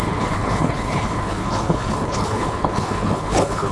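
Wind rumbling on the microphone, with a faint steady high-pitched hum over it.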